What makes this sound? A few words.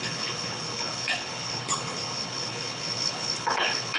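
hammer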